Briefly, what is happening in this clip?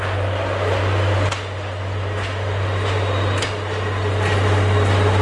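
Czech class 810 diesel railbus approaching and passing close by.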